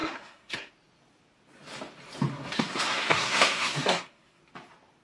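Small cardboard model-kit boxes being handled: two light knocks, then a couple of seconds of rustling and scraping as a box is pulled out of a cardboard shipping carton, ending with a small click.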